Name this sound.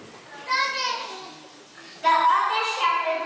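child speech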